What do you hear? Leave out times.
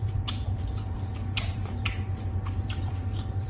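A person chewing crunchy food close to the microphone, green papaya salad and raw vegetables, with many small crisp crunches over a steady low hum.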